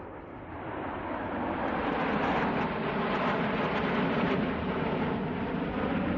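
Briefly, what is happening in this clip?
Jet engines of a formation of six military jets flying low overhead.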